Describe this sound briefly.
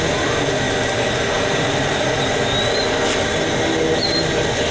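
A table knife scraping and tapping now and then against an aluminium pan as it spreads pancake batter, over a steady hum and hiss.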